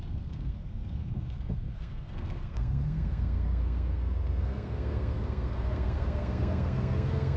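Boat motor running, growing louder and deeper about three seconds in as it throttles up and the boat gets under way, with wind on the microphone.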